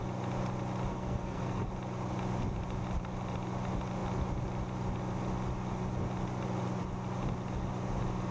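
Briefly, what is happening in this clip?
Outboard motor of a 2019 Tracker Targa V18 Combo fishing boat accelerating.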